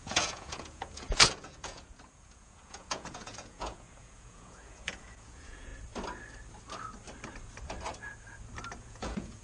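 A run of knocks and clanks from handling gear on a pontoon boat deck, the loudest about a second in, with a few short squeaks in the middle.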